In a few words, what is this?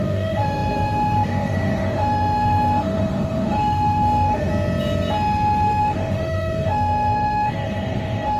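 crossing alarm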